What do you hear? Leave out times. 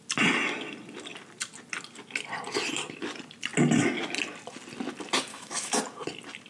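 Close-miked wet eating sounds of a buttery seafood boil, corn on the cob and shrimp: chewing, lip smacking and sucking, with many short wet clicks and a few louder bursts.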